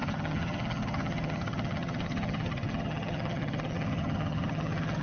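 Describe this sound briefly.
Boat tractor's 20 hp Chinese diesel engine running steadily under load while ploughing a flooded paddy field.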